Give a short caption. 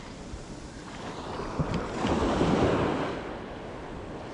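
Small waves breaking on a sandy beach.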